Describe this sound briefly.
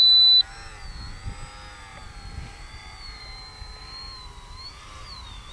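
RC Zivko Edge model aerobatic plane's motor and propeller running at full power, a whine that bends up and down in pitch as the plane manoeuvres low over the field.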